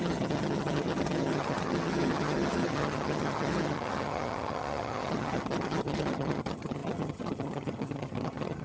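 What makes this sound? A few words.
wind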